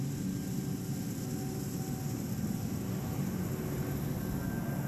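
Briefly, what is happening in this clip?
John Deere cotton picker running while harvesting.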